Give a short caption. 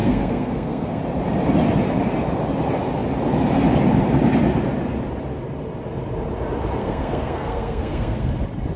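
Passenger train coaches running past a platform at speed.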